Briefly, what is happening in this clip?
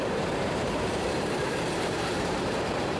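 Freight train cars (boxcars and tank cars) rolling steadily past on the track: a continuous, loud noise of steel wheels running on the rails.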